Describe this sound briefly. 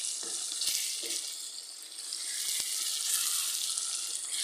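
Chopped chili and garlic frying in oil in a stainless steel pot, a steady sizzle with fine crackling, stirred with a wooden spoon.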